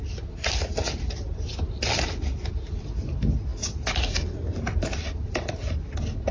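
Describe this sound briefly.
Deck of oracle cards being shuffled and handled, giving short, irregular crisp snaps and slides, about eight or nine spread through, over a low steady room hum.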